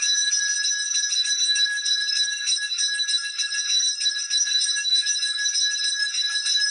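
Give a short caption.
Temple bell rung without a pause, a steady high metallic ringing.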